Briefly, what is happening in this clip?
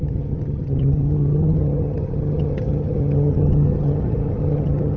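Mercury Verado 350 hp outboard running hard at planing speed, over the heavy rush of water and wind past the hull.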